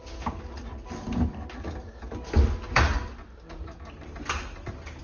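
Knocks and scrapes of a disconnect switch and screwdriver being handled against a metal electrical box, with the loudest pair of knocks about two and a half seconds in.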